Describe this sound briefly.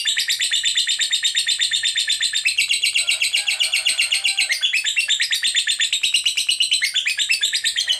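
Lovebird in a long 'ngekek' chatter.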